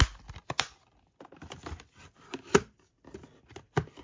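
Plastic Blu-ray keep cases being handled: a string of sharp clicks and knocks, the loudest nearly three seconds in, with light rubbing and rustling as a case is slid into its card box.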